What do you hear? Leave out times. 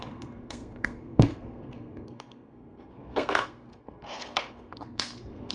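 Plastic LEGO pieces clicking and clattering as they are handled and pressed together, in scattered bursts of several quick clicks.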